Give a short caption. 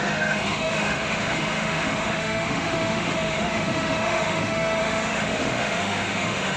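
Off-road vehicle engine running steadily at low revs while crawling up a rough dirt hill track.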